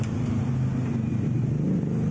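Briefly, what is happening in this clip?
A motor vehicle engine running steadily, with a few faint clicks over it.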